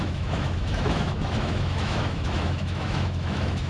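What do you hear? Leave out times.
Farmall M tractor engine running steadily as it drives a New Holland Hayliner 269 square baler, with continuous clattering and knocking from the baler's moving parts.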